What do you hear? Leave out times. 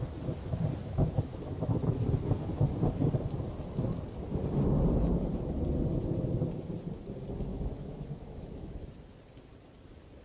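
Thunderstorm: rain falling under long, rolling rumbles of thunder.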